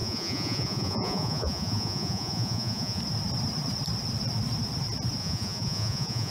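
An insect trilling steadily at one high pitch over a faint low rumble of woodland air, with a couple of tiny clicks midway.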